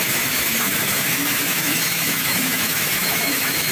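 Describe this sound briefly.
CNC waterjet cutter's high-pressure jet hissing steadily as it cuts through a thin metal sheet, the spray blasting into the water of the catch tank beneath.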